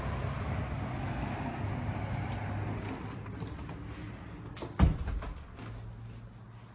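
Steady outdoor town noise with distant traffic, fading over the first few seconds. About five seconds in comes a single sharp thump, followed by quieter room sound with a few light clicks.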